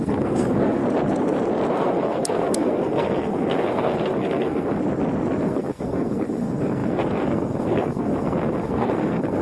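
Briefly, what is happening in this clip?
Wind buffeting the microphone.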